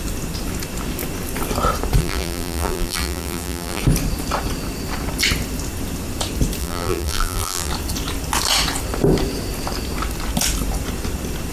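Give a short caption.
A person eating spicy chicken masala curry by hand: chewing and biting the chicken, pulling meat off the bone, with scattered wet mouth clicks.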